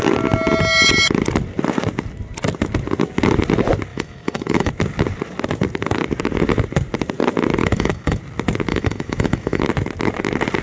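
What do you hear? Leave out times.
Aerial fireworks display: shells bursting in rapid succession with booms and crackle.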